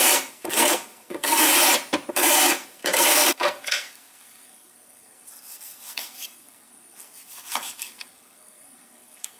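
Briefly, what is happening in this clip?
Vegetables rubbed back and forth over the blade of a plastic julienne slicer, a loud rasping stroke with each pass.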